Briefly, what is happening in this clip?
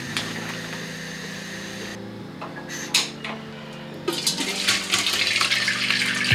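Soya chunks bubbling in boiling water in a steel wok, with a few light clinks of a steel spoon against the pan.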